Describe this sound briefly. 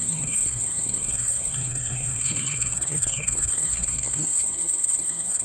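A steady, high-pitched insect chorus of continuous shrill trilling.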